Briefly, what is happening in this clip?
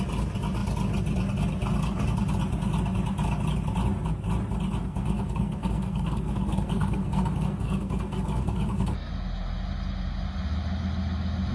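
Chevrolet 305 High Output small-block V8s in third-generation Camaros, in a run of cut-together clips.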